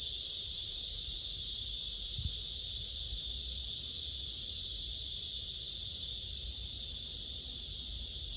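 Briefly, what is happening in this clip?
Male blackish cicada (Cryptotympana atrata) giving its continuous shrill buzz.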